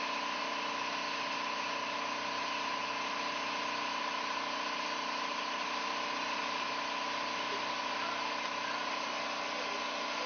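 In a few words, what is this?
film projector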